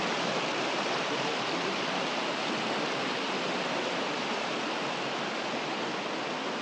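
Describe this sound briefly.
Mountain creek rushing steadily over a rocky bed.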